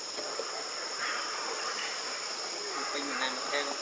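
Steady high-pitched drone of forest insects, faint and unbroken.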